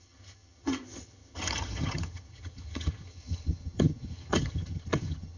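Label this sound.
pouring milk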